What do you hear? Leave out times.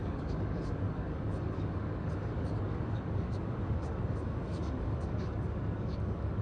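Steady road and engine rumble heard inside a moving car's cabin.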